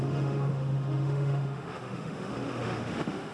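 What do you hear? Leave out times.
Motorboat engine running with a steady drone over a broad rush of water and wind noise.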